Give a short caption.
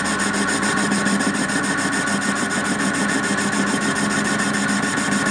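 Small bench-top metal lathe turning a cast aluminium block and taking a light cut: a steady machine hum from the motor and gearing.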